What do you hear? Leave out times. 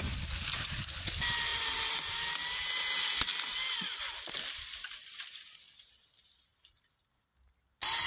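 Makita electric chainsaw running and cutting through maple limbs: a high motor-and-chain whine whose pitch sags and recovers as the bar loads in the wood.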